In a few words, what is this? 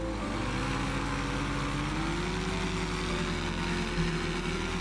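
paramotor engine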